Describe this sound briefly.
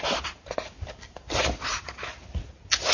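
Book being handled and its paper pages leafed through: soft, irregular rustles and flips of paper, in short bursts.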